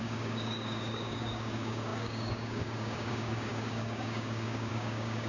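Outdoor city street ambience dominated by a steady mechanical hum, with a constant wash of background noise.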